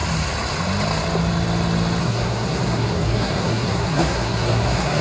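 Small boat's outboard motor running, speeding up about half a second in, holding a steady pitch, then slowing near the end.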